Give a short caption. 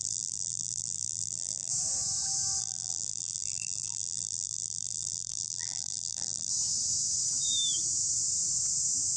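A loud, steady, high-pitched insect chorus.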